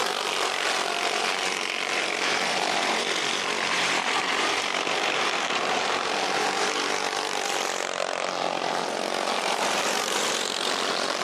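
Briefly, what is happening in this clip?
Racing go-kart engines buzzing continuously at race speed as karts lap the track, with several engines heard together and karts passing close by.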